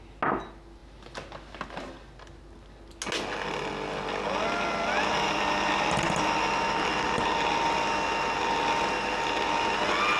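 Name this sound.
hand mixer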